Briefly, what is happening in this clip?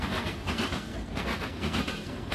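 Double-stack intermodal container well cars rolling by with a steady heavy rumble, their steel wheels banging and clacking rapidly over the rail joints.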